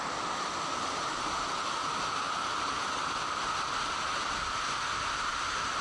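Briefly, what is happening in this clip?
Rushing water of a waterfall, heard as a steady loud hiss.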